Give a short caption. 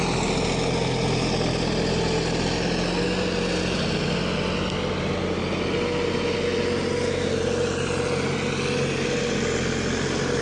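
Tractor's diesel engine running steadily under load, with a steady whine over the low engine note.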